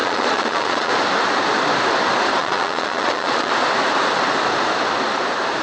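Steady rushing of churned water in a cruise ship's propeller wake, heard from high on the stern. It eases off slightly near the end.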